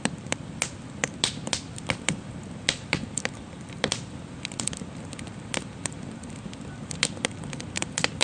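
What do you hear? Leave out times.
Open fire crackling, with many irregular sharp pops of varying strength over a steady low rush.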